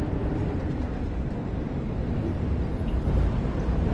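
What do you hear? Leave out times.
City-centre road traffic heard from a moving bicycle.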